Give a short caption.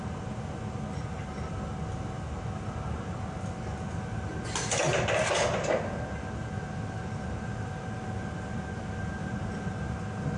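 Steel forklift mast being hoisted by an electric reach truck, with a steady low mechanical hum and a faint whine underneath.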